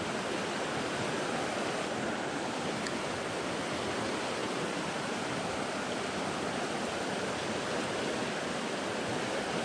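A small rocky mountain stream rushing steadily, its water tumbling white over a riffle of rocks.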